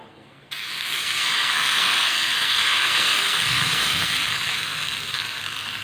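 Two quick clinks of the small frying pan against the pot, then, about half a second in, a sudden loud sizzle as hot ghee with fried cashews and raisins hits the hot payasam, fading slowly; another clink near the end.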